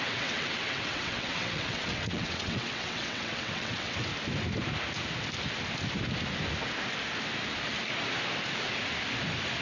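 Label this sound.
rain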